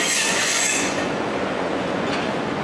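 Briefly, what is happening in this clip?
Steady rumble of construction-site machinery and vehicles.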